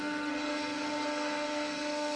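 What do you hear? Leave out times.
150-ton hydraulic press's pump running with a steady hum.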